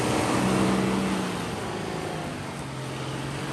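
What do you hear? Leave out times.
Toyota Land Cruiser 300's 3.3-litre twin-turbo diesel driving off-road, its engine note rising and falling under a rushing noise of tyres and wind.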